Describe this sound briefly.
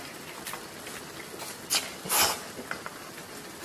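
A pot of instant noodles and pork belly being stirred.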